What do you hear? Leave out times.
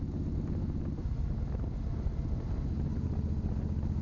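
Motorcycle engine running under way at road speed, a steady low engine note.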